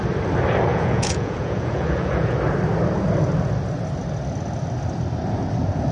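Distant jet aircraft of the Frecce Tricolori aerobatic team (Aermacchi MB-339 trainers) giving a steady, low rumble overhead. Two short sharp clicks come near the start and about a second and a half later.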